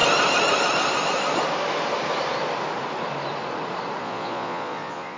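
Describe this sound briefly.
A London Midland electric multiple unit moving away down the line.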